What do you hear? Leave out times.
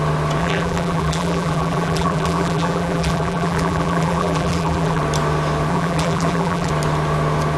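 Steady electrical or machine hum with a strong low tone, with scattered sharp computer mouse clicks as parts are dragged around the laser-cutter software.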